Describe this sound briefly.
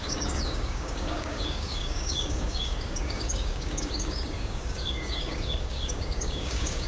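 Outdoor garden ambience: small birds chirping and twittering throughout, over a faint steady low rumble. No ignition pop or bang is heard.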